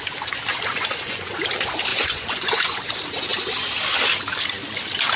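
Shallow muddy water trickling and splashing as a bamboo-framed hand net is worked through it, with irregular small splashes and drips, a little louder about two seconds in and again past the middle.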